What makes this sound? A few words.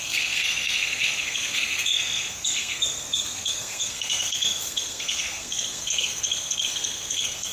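insects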